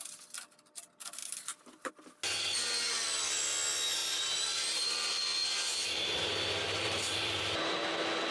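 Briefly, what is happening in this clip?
Knocks and clatter of wood and aluminium extrusion being set down, slid and clamped on a wooden table saw sled.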